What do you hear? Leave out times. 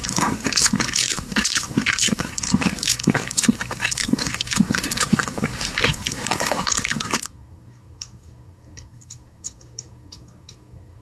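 Kitten chewing and smacking wet cat food close to the microphone.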